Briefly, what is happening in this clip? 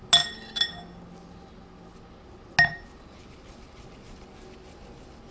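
Small metal utensils clinking against a glass mixing bowl: four sharp clinks with a brief high ring.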